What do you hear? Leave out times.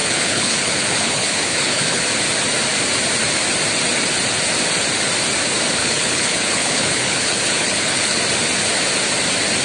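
Waterfall: the steady rush of falling water, an even hiss that does not change.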